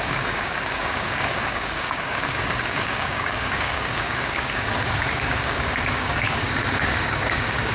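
Batter-coated eggs deep-frying in a pan of hot oil: a steady sizzle with scattered small crackles.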